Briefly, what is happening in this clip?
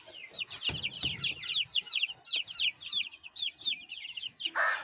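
A flock of young chickens peeping without pause: many short, high peeps overlapping.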